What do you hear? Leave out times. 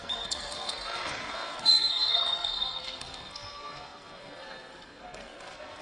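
Basketball bouncing on a gym floor, with children's voices echoing in a large hall.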